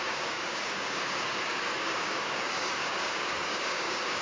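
Torrential rain pouring down in a strong, gusty wind: a steady, loud hiss of rainfall.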